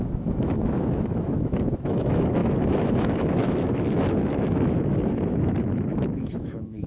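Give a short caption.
Wind buffeting the microphone: a heavy low rumble that swells and dips unevenly, with brief rustles now and then.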